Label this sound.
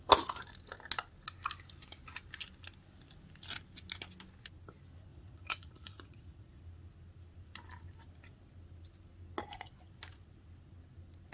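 slime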